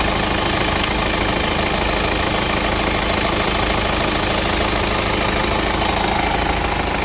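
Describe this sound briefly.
Hyundai Tucson ix35's CRDi 16V common-rail diesel engine idling steadily, heard up close in the open engine bay.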